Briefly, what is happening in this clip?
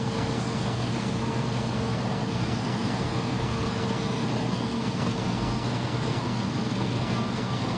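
Airbus A320neo jet engines running at a steady low hum as the airliner taxis onto its stand.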